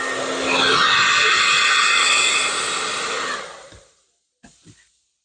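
Hand-held blow dryer running, blowing poured acrylic paint across a canvas. Its rush swells about half a second in and fades out about three and a half seconds in as it is switched off. Two faint clicks follow.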